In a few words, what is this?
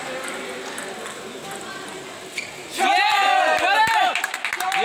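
table tennis ball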